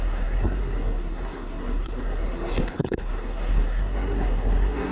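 Yamaha YZ250 two-stroke dirt bike running along a rough trail, with wind on the microphone and scattered knocks from the bike going over bumps.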